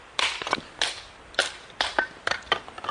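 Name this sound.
shells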